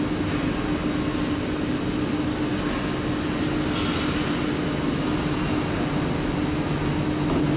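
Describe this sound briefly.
WMTCNC CK6166 CNC lathe running, its spindle turning a steel workpiece under the cutting tool.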